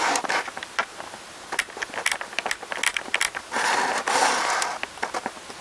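Dry wood-chip bedding rustling and crackling close to the microphone as an Odontolabis alces stag beetle pushes up through it, with sharp scattered clicks of chips and claws. The rustling comes in spells near the start, about three and a half seconds in and near the end, with most of the clicks in between.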